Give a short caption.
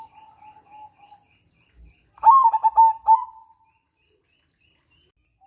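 Zebra dove (perkutut) singing.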